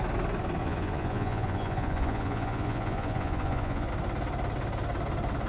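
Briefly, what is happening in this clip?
New Holland utility tractor's diesel engine running steadily while the tractor drives and carries a pallet of firewood on its front-loader forks.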